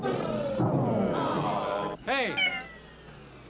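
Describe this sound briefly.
Film soundtrack of a nuclear attack.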